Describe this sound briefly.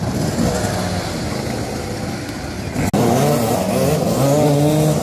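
Several motoball motorcycles revving and idling together, their engine notes rising and falling as they manoeuvre.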